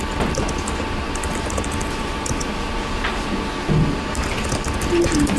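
Computer keyboard typing in irregular runs of quick keystrokes, over a faint steady hum.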